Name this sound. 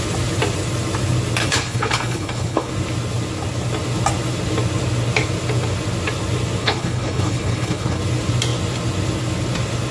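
frying food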